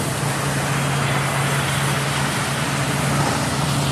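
Band sawmill running: a steady low motor hum under a broad rushing noise from the blade.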